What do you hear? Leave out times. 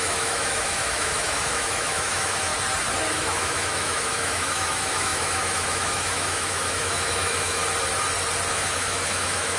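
Carriage band sawmill cutting a log: the saw and carriage machinery run in a steady, even noise with a low hum underneath.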